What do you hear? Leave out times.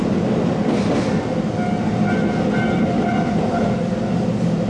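KiHa 40 diesel railcar heard from inside the cab: the engine drones steadily and the wheels click over the rail joints.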